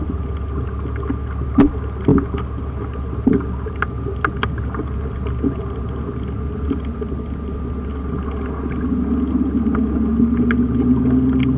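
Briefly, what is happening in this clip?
Underwater ambience heard through a camera's waterproof housing.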